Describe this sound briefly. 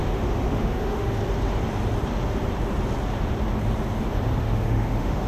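Steady low rumble and hiss of city and river background noise, with a faint engine drone from a passing yakatabune houseboat.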